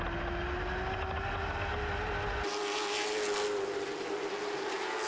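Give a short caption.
Late model stock car's V8 engine running hard at high revs, one steady note slowly rising in pitch.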